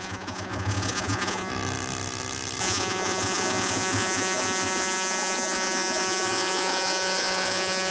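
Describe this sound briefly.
Seagull A6M Zero RC model's 20cc two-stroke gas engine and propeller running in flight. The note grows louder as the plane comes close.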